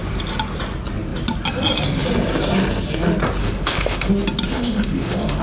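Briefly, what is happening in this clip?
Cutlery clinking, tapping and scraping against bowls during a meal, in many irregular sharp clicks.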